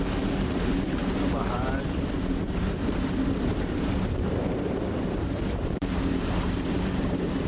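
Boat motor running steadily with a constant hum, over water and wind noise on the microphone. The sound drops out for an instant about six seconds in.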